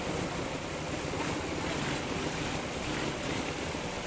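Go-kart engines running under way, heard onboard a kart in a pack of karts: a steady, noisy drone with no breaks.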